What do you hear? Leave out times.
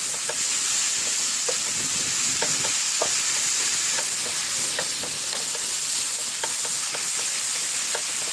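Beef sizzling in a nonstick frying pan as it is stir-fried, a steady hiss with scattered clicks and scrapes of a wooden spatula against the pan.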